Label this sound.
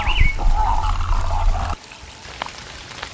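birds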